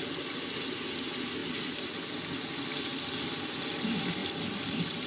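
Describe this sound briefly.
Camper sink faucet running steadily, water flushing through the lines to push out the pink RV antifreeze while de-winterizing.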